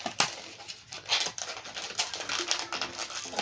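Hands rummaging through a cardboard parcel of computer parts: irregular clicks, knocks and rustling as items are moved and handled.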